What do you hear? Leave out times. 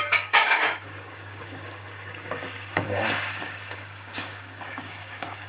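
Spatula stirring shredded chicken through simmering tomato sauce in a wok.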